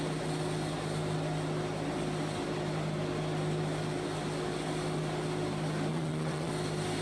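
A steady low electrical hum with a fainter higher tone above it, over a constant background hiss.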